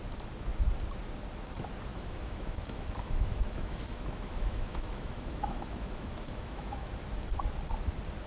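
Computer mouse button clicks, faint and irregular, some in quick pairs.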